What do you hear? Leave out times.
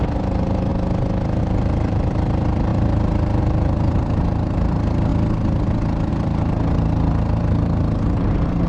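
Small gas engine of a Swamp Runner kit motor running steadily at cruising speed, about 9 mph, pushing a small plastic fishing boat, with water rushing along the hull.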